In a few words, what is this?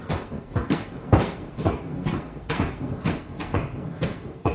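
toe tapping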